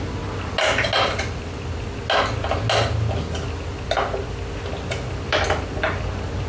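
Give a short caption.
Scattered sharp metallic clicks and clinks in irregular clusters as hand tools and hardware knock against the aluminium plates of a CNC router carriage being assembled by hand.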